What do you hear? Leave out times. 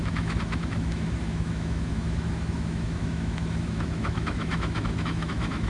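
A metal coin scratching the coating off a scratch-off lottery ticket, in four faint bursts of quick back-and-forth strokes with short pauses between them.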